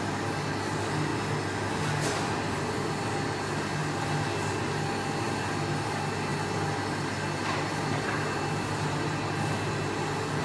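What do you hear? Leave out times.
UTECH CNC router's spindle cutting lettering into a white sheet, a steady whine over a continuous milling noise.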